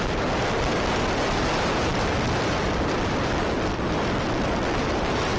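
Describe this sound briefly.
Heavy wind rush over the microphone with a motorcycle engine running at highway speed.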